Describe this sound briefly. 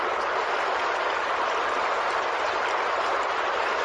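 Small rocky stream running steadily down a short cascade over stones into a shallow pool: an even, continuous rush of splashing water.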